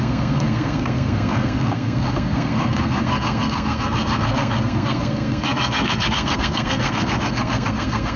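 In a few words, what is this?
hand file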